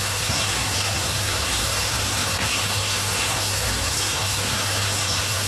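Shimeji mushrooms, red pepper and petai beans sizzling steadily in a hot frying pan as they are stirred and tossed, with a few light clicks of the utensil against the pan.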